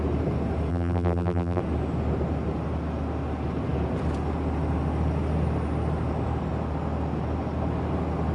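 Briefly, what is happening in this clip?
2012 Ram 2500's 6.7-litre Cummins inline-six turbo diesel running, heard from inside the cab: a steady low drone, with a faint high turbocharger whistle that rises and falls several times.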